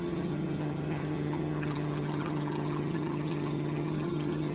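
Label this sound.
coffee machine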